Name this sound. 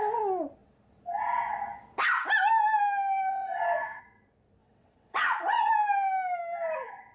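dog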